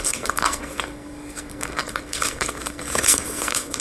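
Biscuit packaging being worked open by hand, faint scattered crinkling and tearing. A quiet stretch of about a second comes after the first crackles, then a denser run of crinkles near the end.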